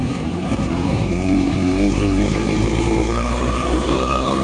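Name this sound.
motorcycle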